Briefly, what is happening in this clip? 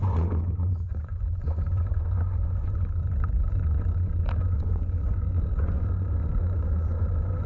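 Mountain bike rolling down a paved road, heard on the rider's action camera as a steady low rumble of wind on the microphone and tyre noise.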